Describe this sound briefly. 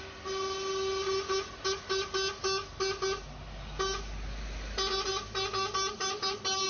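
Emergency-style sirens wailing, rising and falling repeatedly.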